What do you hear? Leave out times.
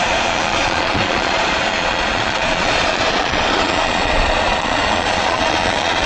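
A steady rushing hiss that holds an even level throughout, with a couple of faint knocks.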